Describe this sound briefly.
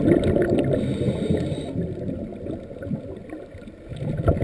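Scuba regulator exhaust bubbles from a diver breathing out underwater.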